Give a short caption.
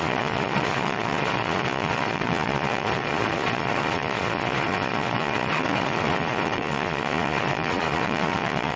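Steady drone inside a Peterbilt semi-truck's cab at highway speed: the diesel engine's low hum under the hiss of tyres on a wet road.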